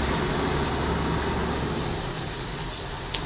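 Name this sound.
background noise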